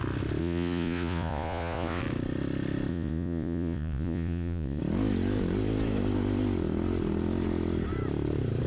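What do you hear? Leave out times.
Dirt bike engine heard up close from on board, revving up and down over and over as the bike races over a rough dirt track.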